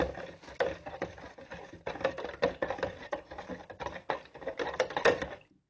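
Metal spoon stirring borax into water in a glass jar, rapid clinking and scraping against the glass, stopping shortly before the end.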